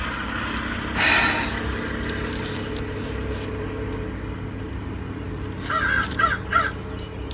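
A crow cawing outside: one harsh caw about half a second in, then three quick caws about five and a half seconds in.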